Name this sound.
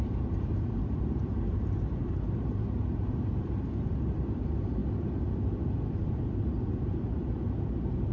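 airliner cabin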